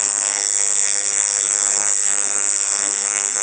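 Tattoo machine buzzing steadily as its needle runs through the skin, lining a design.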